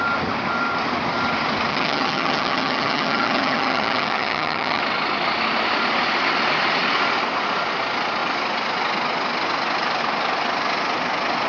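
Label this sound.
siren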